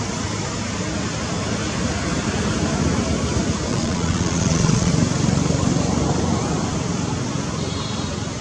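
Steady rumble of road traffic, swelling louder about halfway through.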